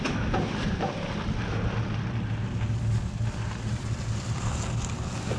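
Wind rumble on the camera microphone and tyre noise from a Specialized Stumpjumper mountain bike rolling over a dirt trail, with a couple of sharp clicks or knocks, the clearest about half a second in.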